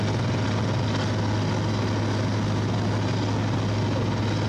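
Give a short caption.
Sumitomo HA60C asphalt paver's diesel engine running steadily, a constant low drone.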